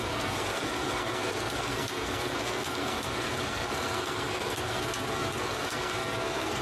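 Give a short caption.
NATURA 200 trailed sugar beet cleaner running: a steady mechanical drone from its cleaning rollers and conveyors with beets rattling through.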